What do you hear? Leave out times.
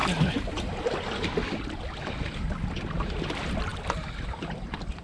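Steady wind and sea noise on a small open boat.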